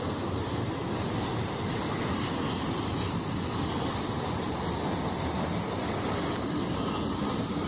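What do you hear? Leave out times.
Freight cars (enclosed autoracks and a tank car) rolling past: a steady rumble and rattle of steel wheels on the rails, with occasional clicks.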